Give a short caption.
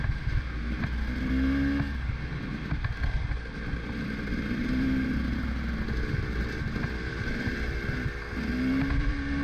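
A vehicle engine running on the move.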